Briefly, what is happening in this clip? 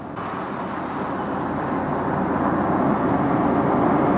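Audi TT Coupé driving at speed: a steady engine note with tyre and road noise.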